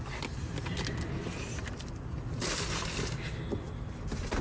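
A car's rear passenger door slamming shut near the end, one solid thump, after a brief rustle of a shopping bag being put on the back seat, over a steady low outdoor rumble.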